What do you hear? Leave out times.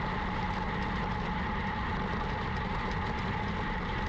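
Steady drone of a bicycle ride as picked up by the riding camera, a mix of tyre and wind noise with a constant high whine over it.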